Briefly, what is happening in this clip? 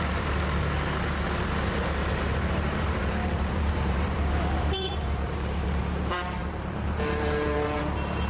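Farm tractors' diesel engines running steadily as they drive past at low speed.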